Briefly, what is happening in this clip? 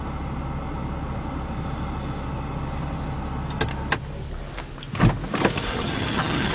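BMW X5 engine idling, heard inside the cabin as a steady low hum.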